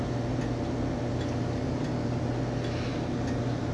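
Square-wave UPS running on battery, a steady low electrical hum from its inverter, with faint scattered ticks.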